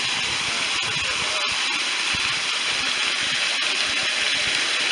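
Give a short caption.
Small waterfall spilling over a sandstone ledge into a shallow pool: a steady hiss of falling, splashing water, with a few faint clicks.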